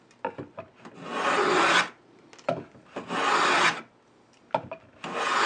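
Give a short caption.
Metal rabbet plane cutting a rabbet along the edge of a mahogany board to take off waste wood.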